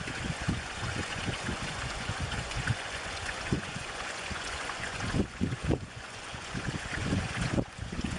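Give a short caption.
Small stream of water pouring over a short drop into a shallow pool, a steady rushing splash with uneven low surges and gurgles.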